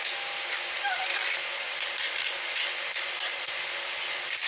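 Cardboard shipping box being opened: a blade slitting the packing tape, with irregular sharp scrapes and clicks and the cardboard flaps rustling as they are pulled open.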